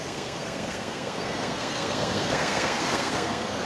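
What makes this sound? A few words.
ocean waves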